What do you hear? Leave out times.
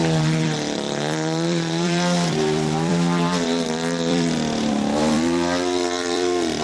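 Radio-controlled aerobatic model airplane's engine running in flight. Its pitch drops and rises again and again as the plane manoeuvres.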